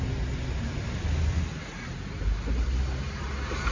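Low rumble of a car's engine and road noise heard from inside the cabin while driving on wet streets.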